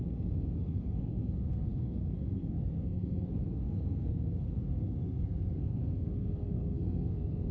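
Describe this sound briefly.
Steady low rumble inside the cabin of an easyJet Airbus A320-family airliner on approach: engine and airflow noise heard from a window seat over the wing.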